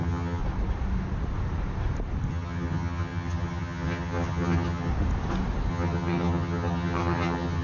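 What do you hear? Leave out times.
Wind buffeting the microphone: a steady, loud low rumble with scattered light clicks over it.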